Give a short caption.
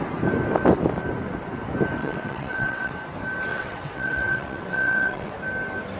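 Street traffic.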